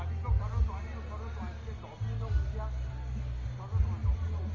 郡界, Donghe Township - Wedding Banquet
At the roadside, Traffic Sound, Wedding Banquet